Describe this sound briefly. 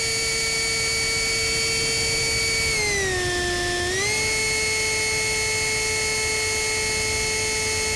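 Onboard sound of a 64 mm electric ducted fan (GWS fan unit with a Cyclone Power CP400 brushless motor) whining steadily in flight.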